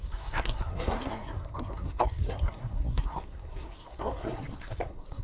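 Water lapping and slapping against an aluminium boat hull, with wind rumbling on the microphone and a scattering of light knocks and taps.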